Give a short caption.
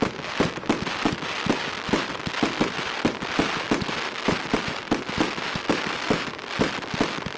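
Fireworks going off in rapid succession.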